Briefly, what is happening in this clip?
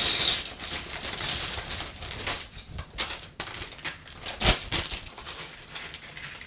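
Plastic bags of Lego pieces crinkling as they are tipped out, and loose Lego bricks clattering and skittering onto a hard tabletop in a stream of small clicks.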